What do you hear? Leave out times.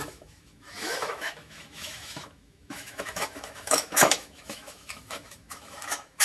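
Loose plastic parts of a Giffin Grip clattering and clicking as they are sorted in a small plastic basket, with cardboard packaging rustling and scraping. Irregular handling noises, with a few sharper clicks.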